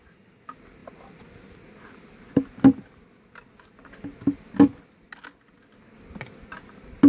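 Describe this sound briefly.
Honeybees buzzing faintly from an opened six-frame nucleus hive.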